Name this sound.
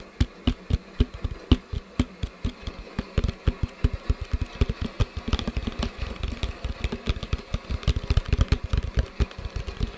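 tapping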